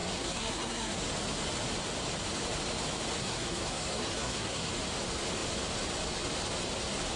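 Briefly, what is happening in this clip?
Steady loud rush of slipstream and engine noise inside an airliner's cockpit on approach.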